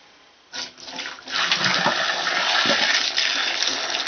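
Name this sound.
pouring water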